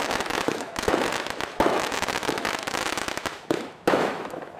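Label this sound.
fireworks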